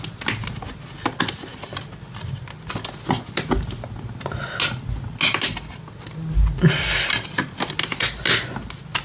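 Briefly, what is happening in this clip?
A multi-disc DVD case being handled: scattered light plastic clicks and brief rustling.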